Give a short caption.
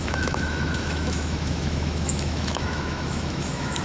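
White-tailed deer eating shelled corn from a hand: a few sharp crunches and some rustling in dry leaves, over a steady low hum with short bird calls now and then.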